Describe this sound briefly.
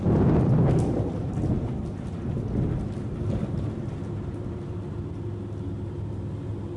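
Aerospool WT9 Dynamic light aircraft's engine droning steadily, heard inside the cockpit, while rain and cloud water rush and drum against the canopy.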